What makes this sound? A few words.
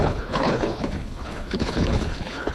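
mountain bike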